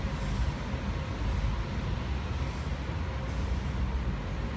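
Steady outdoor traffic noise with a low rumble.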